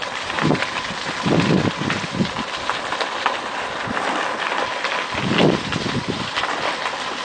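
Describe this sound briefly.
Bicycle tyres crunching steadily over a loose gravel trail, a constant crackling rattle.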